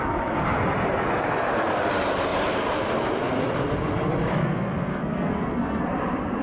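Formation of four Sukhoi Flanker-type fighter jets passing overhead with a loud, steady jet roar. The hiss at the top of the roar is sharpest about two and a half seconds in, then dulls as the jets move away.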